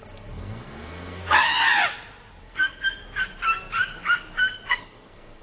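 A male Asian elephant trumpets once, a short loud blast falling in pitch, then a quick run of about eight short, high-pitched honks follows.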